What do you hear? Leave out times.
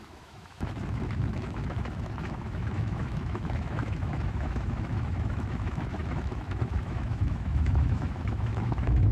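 Rain and rolling thunder.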